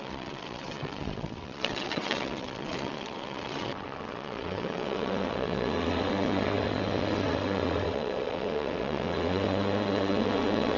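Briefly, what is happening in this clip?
4WD vehicle engine running at low speed along a soft sandy bush track, a steady low hum that shifts in pitch as the driver works the throttle. A few louder rushes of noise break in.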